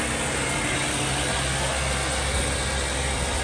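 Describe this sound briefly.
Petrol pump dispensing fuel through the nozzle into a car's tank: a steady low hum with the rush of flowing fuel.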